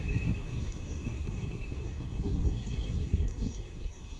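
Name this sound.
train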